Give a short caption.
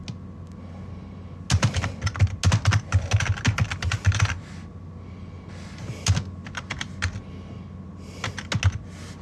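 Typing on a computer keyboard in irregular runs of key clicks.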